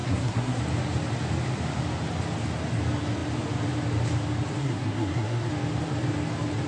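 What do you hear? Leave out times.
Food sizzling on a flat-top steel griddle over a steady low hum.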